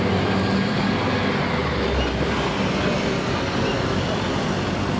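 Street traffic on a wet road: a steady wash of tyre and engine noise with a low hum running under it.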